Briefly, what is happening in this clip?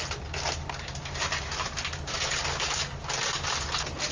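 Kitchen handling noises: knocks and the crinkling of a plastic cookie wrapper being handled and opened.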